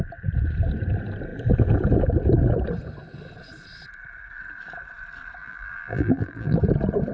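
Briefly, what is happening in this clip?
Scuba diver's regulator breathing heard underwater.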